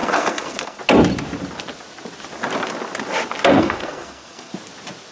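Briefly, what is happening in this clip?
Hammer stapler slammed against plastic sheeting over OSB plywood, driving staples.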